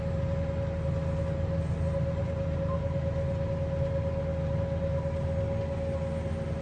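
John Deere 9420 tractor's diesel engine running steadily, heard from inside the cab, with a steady whine above the low drone.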